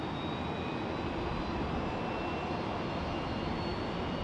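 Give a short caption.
Jet airliner's engines running on the runway.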